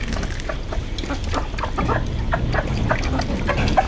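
Chickens pecking grain off concrete in quick, irregular taps, with a few short clucks near the end.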